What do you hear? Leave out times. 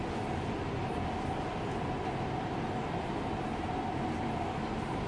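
Inside a Kinkisharyo P3010 light rail car running between stations.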